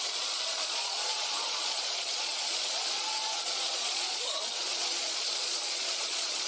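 Large audience applauding steadily, with some cheering voices in the crowd.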